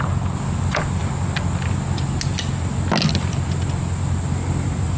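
Scissors snipping green visco fireworks fuse: a sharp snip about a second in, two light clicks, then the loudest clack just after three seconds as the scissors are handled and laid down on the wooden table.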